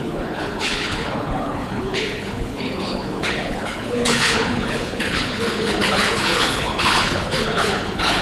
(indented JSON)
{
  "title": "hilden, bismarckpassage",
  "description": "klassische kleinstädtische einkaufspassage, schritte, stimmen, hintergrundsmusiken, mittgas\nsoundmap nrw:\nsocial ambiences/ listen to the people - in & outdoor nearfield recordings",
  "latitude": "51.17",
  "longitude": "6.94",
  "altitude": "56",
  "timezone": "GMT+1"
}